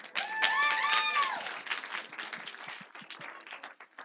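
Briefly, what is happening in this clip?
Congregation applauding.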